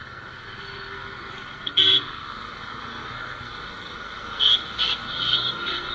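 Motorcycle riding through traffic, its engine running steadily under wind noise on a helmet-mounted camera. Vehicle horns honk: one loud honk about two seconds in and several quick toots near the end.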